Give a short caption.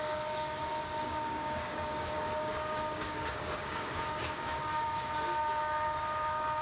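EMD SD60 diesel-electric locomotives, turbocharged 16-cylinder engines, working hard upgrade: a steady, unbroken turbocharger howl over the low throb of the engines.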